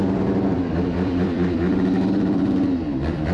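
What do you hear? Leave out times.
A vehicle engine running steadily.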